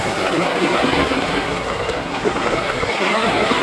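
Sea waves washing and splashing around shoreline rocks, with wind buffeting the microphone. There is a single brief tap about two and a half seconds in.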